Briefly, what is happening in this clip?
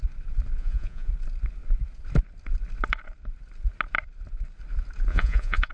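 Mountain bike descending a dirt forest singletrack, heard through an action camera on the rider: a constant low rumble of tyres and wind with frequent sharp knocks and rattles as the bike hits roots and rocks.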